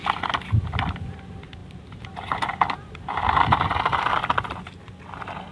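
Toy remote-control stunt car's small electric motors and plastic gears whirring in about four short start-stop bursts as it drives and tumbles, with rapid clicking and scraping of its wheels on gritty dirt.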